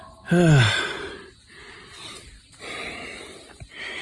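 A man's short sigh-like vocal sound, falling in pitch, about half a second in, followed by faint breathy noise.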